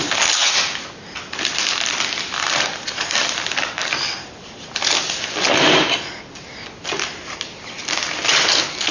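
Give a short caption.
Gift wrapping paper being torn and crumpled off a cardboard box by a toddler: a run of irregular rips and rustles.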